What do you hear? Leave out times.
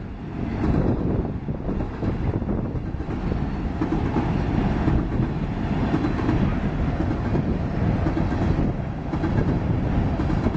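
Freight train tank cars rolling past: a steady rumble of steel wheels on the rails.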